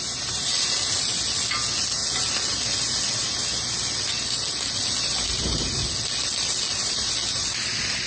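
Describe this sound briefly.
Sausage and broccoli sizzling in hot oil in a small rectangular tamagoyaki pan.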